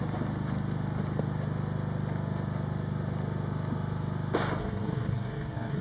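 An engine running steadily at a constant speed, with one sharp knock about four and a half seconds in.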